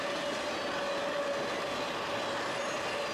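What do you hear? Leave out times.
Enclosed autorack freight cars rolling past on steel wheels: a steady, loud noise of wheels on rail with a steady high squeal held over it throughout.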